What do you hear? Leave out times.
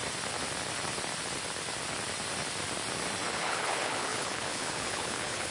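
Compressed air venting from the full tank of a 15 HP electric air compressor: a loud, steady hiss of escaping air with no change in pitch.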